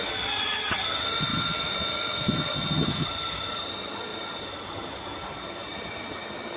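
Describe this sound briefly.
Blade mCP X V2 micro RC helicopter flying.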